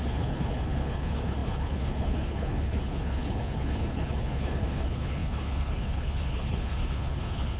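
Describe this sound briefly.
Helicopter cabin noise in flight.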